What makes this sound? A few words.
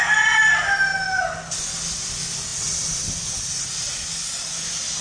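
rooster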